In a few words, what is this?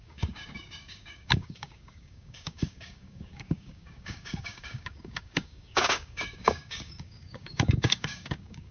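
metal tools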